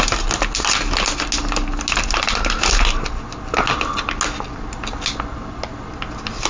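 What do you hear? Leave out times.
Foil pouch crinkling and rustling as hands work it open and pull its contents out: irregular crackles.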